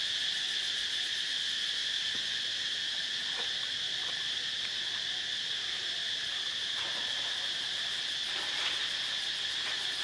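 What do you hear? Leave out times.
Steady, shrill insect chorus, a constant high drone, with faint short chirps now and then and a couple of brief clicks above it.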